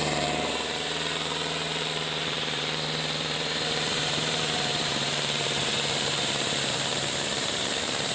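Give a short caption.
Tractor diesel engine running steadily and hard under heavy load as it drags a disc harrow through deep sand, its rear tyres digging in.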